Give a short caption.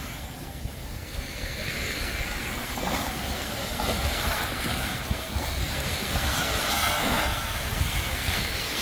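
Sea waves washing, with wind rumbling on the microphone.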